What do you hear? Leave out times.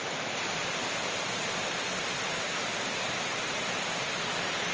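Water of a small waterfall cascading over and between large boulders: a steady rushing noise.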